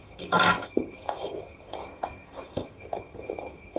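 Cardboard shipping box being slit open with a box cutter and its flaps pulled open: a short, loud rip of packing tape about half a second in, then light scrapes and rustles of cardboard.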